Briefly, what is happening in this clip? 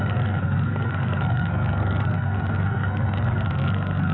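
Motorcycle engine running steadily while riding along at a constant pace.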